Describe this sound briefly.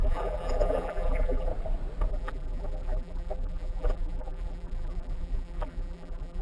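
Muffled underwater ambience picked up by a submerged camera.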